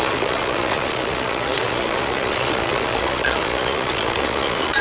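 Metal spoon clicking and tapping against a wooden bowl as squid salad is scooped onto a plate: a few short, sharp clicks, the loudest near the end, over a steady outdoor hiss.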